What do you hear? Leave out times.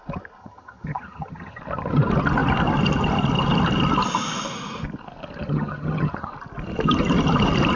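A diver breathing, heard through an underwater camera.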